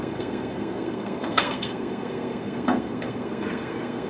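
Two light clicks of serving utensils against ceramic dishes over quiet room tone, the first, about one and a half seconds in, the louder.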